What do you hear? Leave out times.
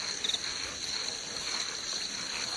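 Forest ambience: a steady insect chorus of two continuous high-pitched trills, with a few short chirps scattered through it.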